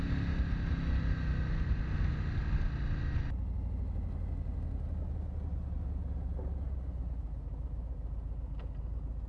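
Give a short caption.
Harley-Davidson Road King Special's Milwaukee-Eight 107 V-twin under way.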